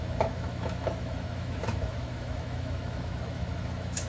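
A few light clicks and taps of a screwdriver and small metal fishing-reel parts being handled while a screw goes into the reel's side plate, over a steady low background hum.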